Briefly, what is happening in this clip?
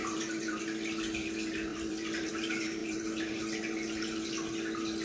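Aquarium water trickling and splashing, with a steady low hum from the tank's running equipment.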